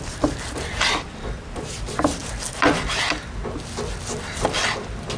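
Knife slicing through a reverse-seared steak's charred crust on a wooden cutting board: soft scraping cuts with light taps of the blade on the board, the sharpest tap about two and a half seconds in.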